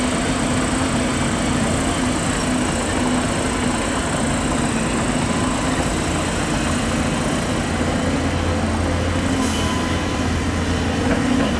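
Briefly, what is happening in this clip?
Volvo EC250DL excavator's diesel engine and hydraulics running steadily under load as it digs soil and swings to load a dump truck.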